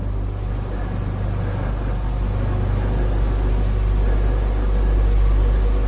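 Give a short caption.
Steady low hum under a constant even hiss, with faint steady high tones; nothing starts or stops.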